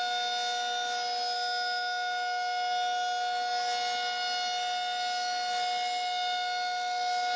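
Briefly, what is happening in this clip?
Federal Signal 2001-SRN civil defense siren sounding a steady alert signal: a loud, unwavering tone held at one pitch without wailing, swelling and fading slightly in loudness as the rotating horn sweeps around.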